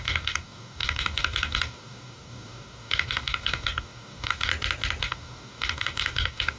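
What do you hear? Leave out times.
Mechanical keyboard fitted with Akko Radiant Red linear switches being typed on as a sound test. There are short bursts of rapid keystrokes with brief pauses between them.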